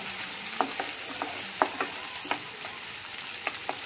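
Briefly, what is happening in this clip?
Chopped onions and curry leaves sizzling in oil in a non-stick frying pan.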